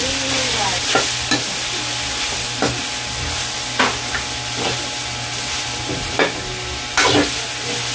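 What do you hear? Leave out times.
String beans and pork sizzling in a wok as a ladle stirs them, scraping and clinking against the sides of the pan.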